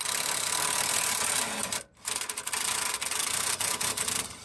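Cordless ratchet running, spinning out a bolt: two long stretches of steady motor-and-gear buzzing with a short break about two seconds in.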